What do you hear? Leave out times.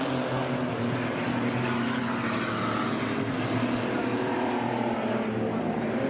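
Several stock car engines running on a dirt oval, their pitch wavering up and down as the cars circle.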